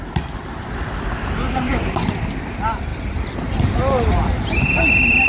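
A referee's whistle blown in one steady, high blast lasting a bit over a second near the end: the signal to serve. Earlier there are two sharp knocks, a volleyball bounced on the hard court by the server, with distant voices around.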